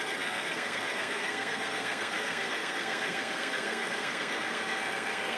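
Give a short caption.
Engine lathe running under load as a carbide tool takes a light facing cut across a spinning iron part: a steady cutting hiss over the machine's running hum.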